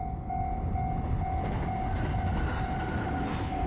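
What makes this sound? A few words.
train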